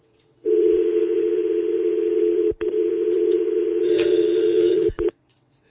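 Telephone dial tone on the line as a call is about to be placed: a steady two-note hum that starts about half a second in, breaks off briefly near three seconds, and cuts off suddenly about five seconds in.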